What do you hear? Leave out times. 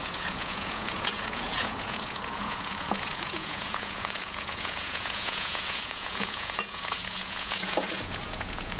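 Egg and chopped ham sizzling on a flat steel griddle, a steady hiss of frying, with frequent short clicks and scrapes of a metal spatula against the griddle.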